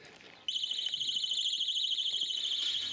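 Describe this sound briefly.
Motorcycle security alarm beeping.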